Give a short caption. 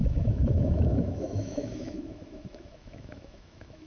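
Scuba diver breathing through a regulator underwater.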